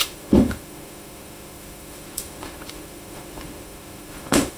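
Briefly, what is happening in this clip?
Small machined aluminium and steel model-engine parts being handled and set down on a steel bench: scattered sharp clicks and knocks.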